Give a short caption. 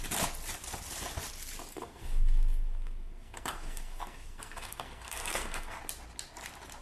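Hands opening a sealed box of trading cards: irregular crinkling and tearing of wrapper and cardboard.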